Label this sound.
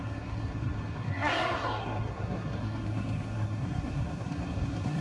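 diesel locomotive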